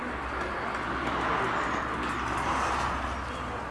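Steady outdoor background noise with a constant low hum underneath and a few faint light ticks.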